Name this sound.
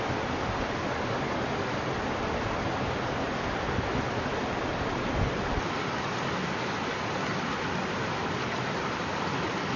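stream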